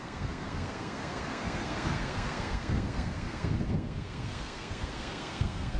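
Sea surf breaking on the beach below, with strong gusty wind buffeting the microphone.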